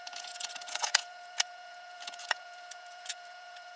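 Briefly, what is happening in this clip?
Small hard objects clinking and clattering as kitchen things are handled and cleaned, over a steady hum.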